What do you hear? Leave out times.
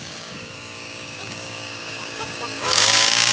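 A power tool driving a Multifix 125 screw-in footing runs in several stretches with pauses between. Its pitch climbs as the motor spins up at each start.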